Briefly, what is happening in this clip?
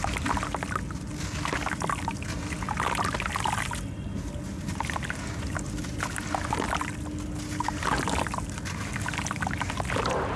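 Soft sand-cement chunks crumbled by hand into a tub of water: gritty crumbling and trickling of grains into the water, with sloshing of wet cement sludge as it is squeezed, in irregular bursts.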